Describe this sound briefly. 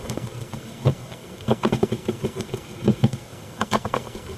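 Screwdriver turning out the screws from the back of a Fluke 70-series multimeter's plastic case: a run of small, irregular clicks and ticks, with a few louder clicks along the way.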